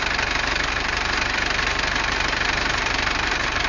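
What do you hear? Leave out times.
Mercedes-Benz W123 240D's 2.4-litre four-cylinder OM616 diesel idling steadily, heard close up over the open engine bay.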